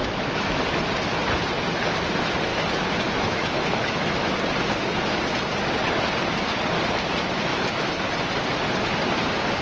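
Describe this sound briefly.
Hailstorm: hail and heavy rain pelting down together in a dense, steady hiss that does not let up.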